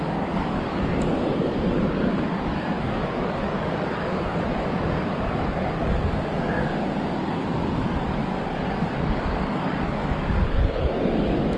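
Wind buffeting the microphone of a body-worn camera: a steady rushing noise with a low rumble that rises and falls.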